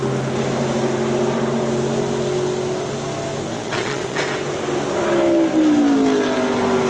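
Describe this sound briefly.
NASCAR stock cars' V8 engines running on the track, with three cars passing in turn, each engine note dropping in pitch as it goes by, over a steady hiss of falling water from a fountain waterfall.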